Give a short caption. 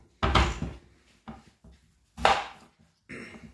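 Knife cutting bottle gourd on a wooden cutting board, with irregular sharp knocks of the blade on the board and chunks dropped into a stainless steel pressure cooker.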